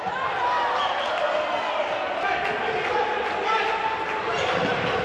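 Futsal match play in a large sports hall: the ball struck and bouncing on the wooden court, shoes squeaking, and players calling out, all with hall echo.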